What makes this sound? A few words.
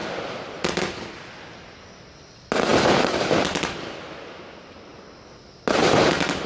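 fireworks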